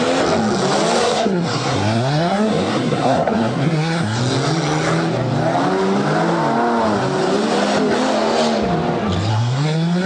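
Competition off-road truck's engine revving up and down over and over, its pitch rising and falling about once a second as the throttle is worked.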